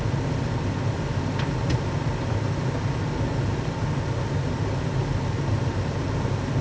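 Steady low mechanical hum with a faint hiss over it, and two faint light clicks about one and a half seconds in.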